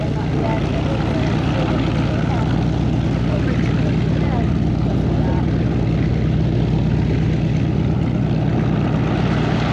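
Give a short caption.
Hawker Fury II's Bristol Centaurus XVII, an 18-cylinder sleeve-valve radial engine, running at taxiing power: a steady low drone with propeller noise.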